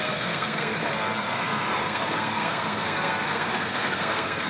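Fire engine running as it rolls slowly past, a steady vehicle noise.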